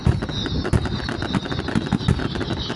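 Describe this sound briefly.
Fireworks closing barrage: continuous rapid crackling and popping of aerial shells and ground fountains.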